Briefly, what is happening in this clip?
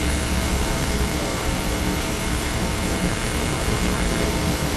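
Steady electrical mains hum, a buzz with many even overtones, with no game sound standing out.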